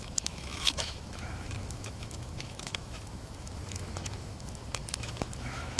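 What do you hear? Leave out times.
Small twig campfire crackling.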